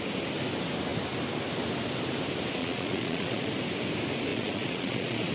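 Fast-flowing floodwater rushing out below a dam, a steady, even rush of noise.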